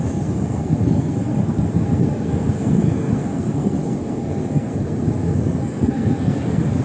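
Jet airliner engine noise: a steady low rush with a faint, steady whine above it.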